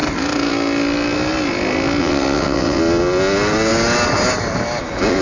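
Dirt bike engine revving as it accelerates, its pitch climbing steadily for a few seconds. The pitch drops sharply about four and a half seconds in, then climbs again. Wind noise on the microphone runs underneath.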